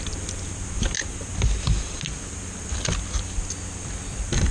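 Half a dozen irregular light clicks and knocks, loudest a little under two seconds in, from a caught bass and fishing tackle being handled on a bass boat's deck, over a low steady rumble.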